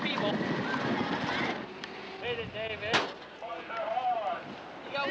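Wind rumbling on the microphone over crowd noise, cut off abruptly about one and a half seconds in. Then people call out in high voices, with one sharp bang a little past halfway.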